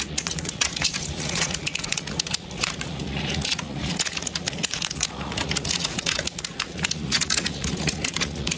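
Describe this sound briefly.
Dense scratching, crackling and clicking of stag beetles' claws and mandibles on bark as they grapple, heard close up, over a steady low hum.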